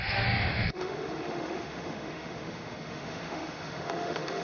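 Air rushing past the canopy and airframe of an SGS 2-33 glider in unpowered flight: a steady rush with no engine. About a second in it changes abruptly from a louder low rumble to a quieter, even hiss.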